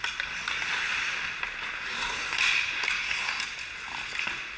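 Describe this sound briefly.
Ice hockey skates scraping and carving on the ice, mixed with sharp clacks of sticks and puck.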